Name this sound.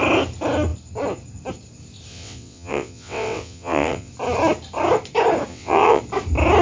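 puppy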